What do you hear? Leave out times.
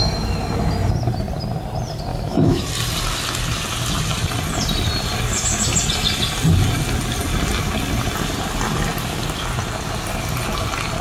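Wooden spatula stirring chicken and mixed vegetables in a stone-coated non-stick pan, with repeated scrapes and knocks against the pan over the sizzle of frying food.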